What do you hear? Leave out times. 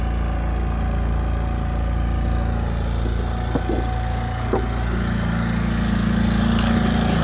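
Mercury four-stroke tiller outboard motor running steadily, pushing a small boat through the water.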